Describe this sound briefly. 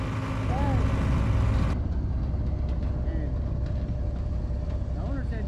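Engine running steadily with a constant hum.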